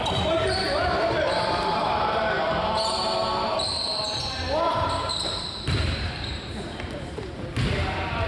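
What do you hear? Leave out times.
Basketball being bounced on a wooden court, with voices calling out over it, echoing in a large sports hall.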